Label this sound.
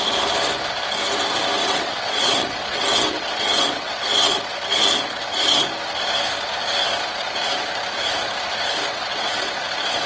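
lathe filing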